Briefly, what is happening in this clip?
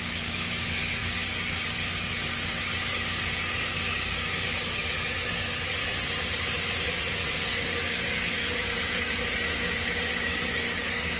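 Steady hum and hiss of running machinery.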